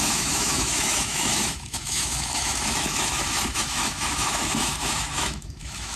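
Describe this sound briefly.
Clear plastic shower cap crinkling and rustling as it is pulled over hair and adjusted.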